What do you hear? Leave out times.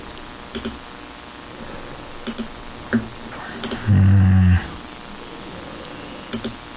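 Scattered quiet clicks at a computer workstation, about five in all, each a quick double tick.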